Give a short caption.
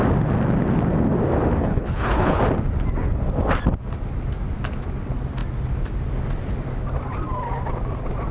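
Wind buffeting the microphone of a pole-mounted action camera in the airflow of a parasail ride.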